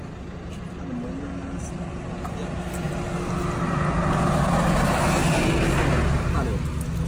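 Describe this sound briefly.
Road traffic.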